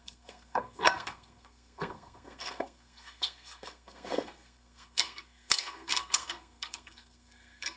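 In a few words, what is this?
nut and bolt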